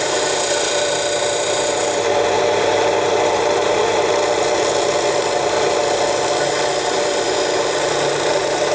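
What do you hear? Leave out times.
Homemade electric wood lathe running while a narrow chisel cuts grooves into the spinning wooden blank: a steady scraping of the tool on the wood over the motor's hum.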